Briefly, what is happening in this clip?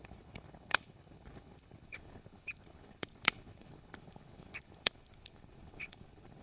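Mouse squeaking.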